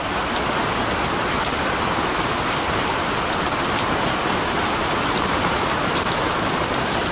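Steady rain: an even hiss with scattered light drop ticks.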